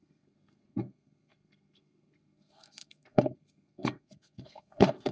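Small cardboard card boxes being closed and handled: a soft knock about half a second in, then scraping and several sharp knocks in the last few seconds.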